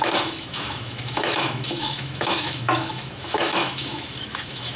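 A wooden spatula stirs and scrapes dry whole spice seeds (fennel, cumin, mustard seed, ajwain) around a nonstick frying pan as they dry-roast. It makes a rustling scrape about once a second over a low steady hum.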